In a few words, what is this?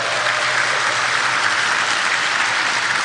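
audience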